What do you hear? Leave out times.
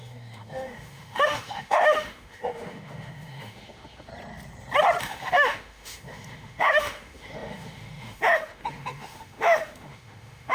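Several dogs barking and yipping in short, sharp outbursts as they squabble over a shared food bowl.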